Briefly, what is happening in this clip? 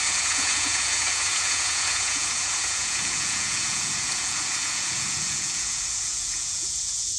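Heavy rain falling steadily as an even rushing hiss.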